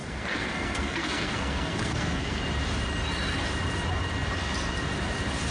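Urban street ambience: a steady low traffic rumble, with a sharp clack about a second in and a faint high whine through the middle.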